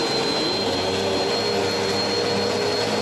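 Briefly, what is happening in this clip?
Upright vacuum cleaner running steadily over a shag rug: a constant motor whine.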